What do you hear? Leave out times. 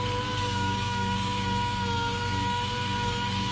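Orbital sander running steadily against a car's quarter panel, sanding down a thin coat of fiberglass filler: a constant whine over a rasping hiss.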